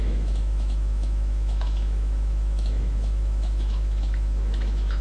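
Computer mouse clicking now and then, a few short faint clicks, over a steady low electrical hum.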